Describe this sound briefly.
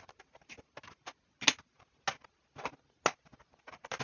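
Fingers working the plastic back access panel of a Dell Inspiron N5110 laptop loose: irregular light clicks, taps and scrapes of fingertips and plastic on plastic, with a few louder sharp clicks as the panel's clips let go.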